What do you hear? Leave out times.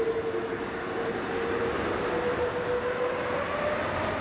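Boeing 787-8 airliner's Rolls-Royce Trent 1000 jet engines after touchdown.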